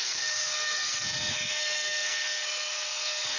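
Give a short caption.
Bosch 6-100 angle grinder motor running free on its new bearings and carbon brushes.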